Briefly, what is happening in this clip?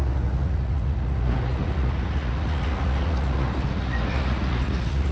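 Road and engine noise from driving in traffic behind heavy trucks: a steady low rumble.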